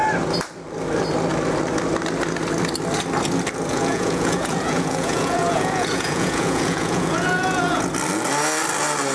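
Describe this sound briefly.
Portable fire pump engine running at low revs.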